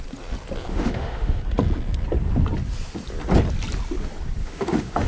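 Small waves lapping and slapping irregularly against the side of an inflatable boat, over a steady low rumble of wind on the microphone.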